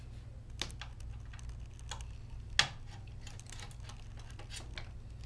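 Small clicks and taps of a Phillips screwdriver working the screws of a MacBook Pro's aluminium bottom case, with one louder click about three seconds in, over a steady low hum.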